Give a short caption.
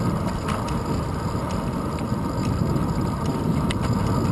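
Wind rush and road rumble from a road bicycle in motion, heard through a handlebar-mounted action camera.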